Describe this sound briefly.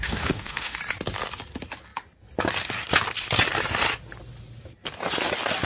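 A car tyre rolling over and crushing a series of objects on concrete, in several short stretches with abrupt breaks between them. The sound is loud crunching and crackling, with cardboard chip tubes being knocked over and flattened, and later a mass of small gel beads scattering across the ground.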